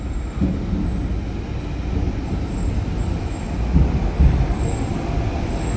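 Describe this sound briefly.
Brasília Metro train running loud.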